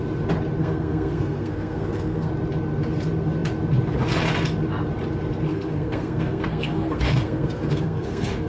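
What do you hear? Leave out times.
Items being handled and pulled out of an open hard-shell suitcase.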